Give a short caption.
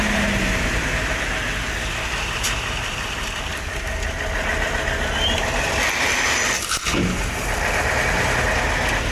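Diesel dump truck engine running while crushed stone slides and pours off its raised tipper bed, a steady rushing hiss over the engine rumble that swells and fades.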